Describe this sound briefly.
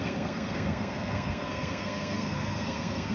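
Track-laying work train with sleeper gantry cranes on its flatcars: steady mechanical and rail running noise.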